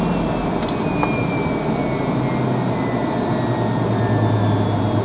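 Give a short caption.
An Eclipse 500 jet's twin Pratt & Whitney PW610F turbofans winding down, heard inside the cockpit: a whine that slowly falls in pitch over a steady rumble.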